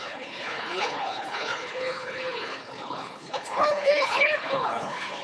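A crowd of young children talking and calling out over one another, fading in at the start. A few high voices rise louder about three seconds in.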